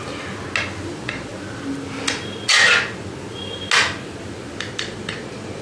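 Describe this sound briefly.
3D-printed plastic sliding card wallet being worked by hand: a series of sharp plastic clicks and snaps with short scraping slides as the cards are slid out and the case is clicked shut.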